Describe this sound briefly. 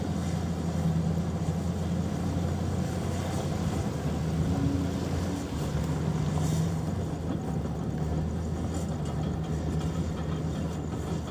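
Diesel engines of large mining haul trucks and heavy earthmoving equipment running, a steady low rumble.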